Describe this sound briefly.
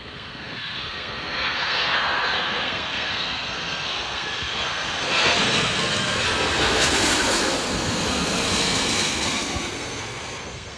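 Twin-engine jet airliner passing low overhead on final approach with its landing gear down.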